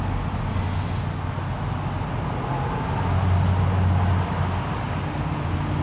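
Steady low mechanical hum from running machinery or an engine, swelling slightly about halfway through.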